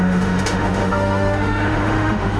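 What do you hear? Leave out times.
Peugeot 106 XSi rally car's four-cylinder engine revving hard under full throttle, heard from inside the stripped cabin.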